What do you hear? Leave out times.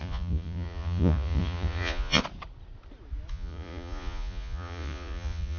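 Shotgun shots in quick succession.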